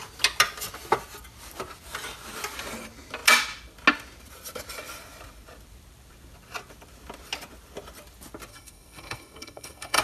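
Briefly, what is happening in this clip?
Scattered clicks and knocks of the pressed-steel parts of a Mighty Tonka dump truck being handled and fitted.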